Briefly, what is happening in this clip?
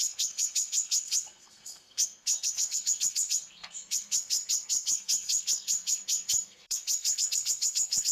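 Female brown-throated sunbird (kolibri kelapa) singing long, dense runs of rapid, high chirping notes.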